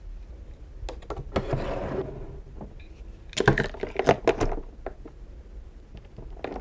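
A toy car clicking and knocking against a small clear plastic tub of water as it is dipped in and lifted out. There is a brief rustling swish about two seconds in, a cluster of louder clicks around four seconds in, and a few light taps near the end.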